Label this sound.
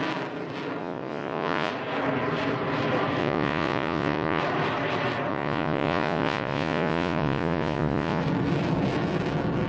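jet engine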